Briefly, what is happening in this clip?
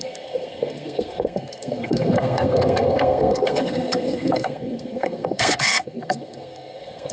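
Underwater sound from a camera submerged on an offshore reef.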